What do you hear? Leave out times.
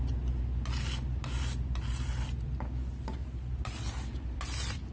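Paint knife scraping and spreading thick paint across a flat surface.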